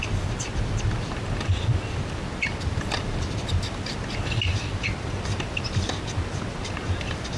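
Tennis rally heard from afar: an irregular string of faint, sharp racket hits and ball bounces, the loudest about four seconds in, over a low steady rumble.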